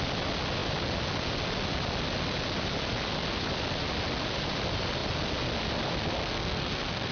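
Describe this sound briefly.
Loud, steady rush of wind buffeting the onboard camera microphone as the engineless gravity car coasts downhill at speed.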